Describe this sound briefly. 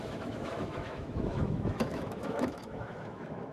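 Gas string trimmer running at high speed, its pitch wavering as it cuts the old grass down to bare soil.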